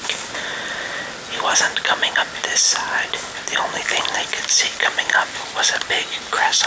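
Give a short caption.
A man whispering, reading a story aloud in short phrases.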